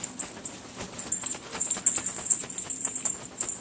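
A cat batting at a feather wand toy held above it: faint, irregular light taps and rustles.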